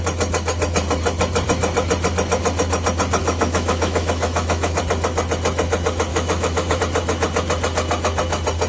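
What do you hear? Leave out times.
Komatsu JTHB210 hydraulic breaker on a Komatsu PC210 excavator hammering rock, a fast, even rattle of chisel blows over the running engine.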